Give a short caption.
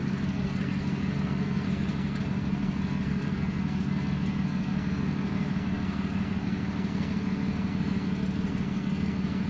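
Steady low engine drone as a jet airliner taxis.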